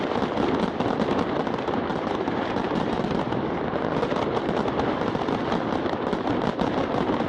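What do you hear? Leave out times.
Fireworks going off in a dense, unbroken barrage of loud bangs and crackling, with no pause.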